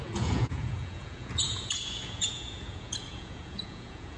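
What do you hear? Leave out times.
Basketball being dribbled on a hardwood gym floor: a string of sharp bounces at an uneven pace, with a few short high squeaks among them.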